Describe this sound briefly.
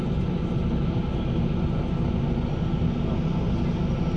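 Steady low drone of a moving bus, engine and road noise heard inside the cabin.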